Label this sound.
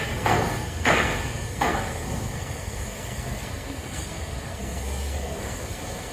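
knocking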